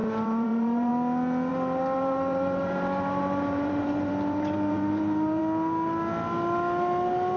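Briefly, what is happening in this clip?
Nissan 350Z's V6 engine heard from inside the cabin under hard driving.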